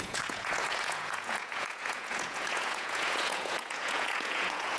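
Audience applauding, with separate claps standing out.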